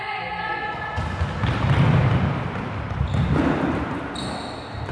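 Players shouting and running across a hardwood gym floor as a dodgeball round starts, with rubber dodgeballs thudding and bouncing. There is a raised call in the first second, then a noisy scramble.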